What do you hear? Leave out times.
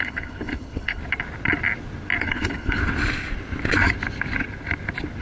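Irregular footsteps, scuffs and knocks from climbing down a rocky, mossy riverbank, picked up close by a body-worn action camera, over the faint steady rush of a shallow river running over stones.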